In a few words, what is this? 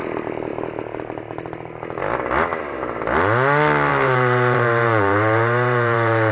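chainsaw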